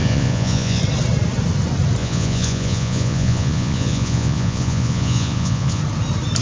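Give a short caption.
A steady low rumble.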